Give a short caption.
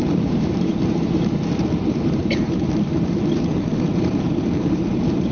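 Cabin noise of a Boeing 737-800 rolling on the ground: a steady, loud rumble from its CFM56 turbofan engines and the airframe, heard from a window seat beside the wing.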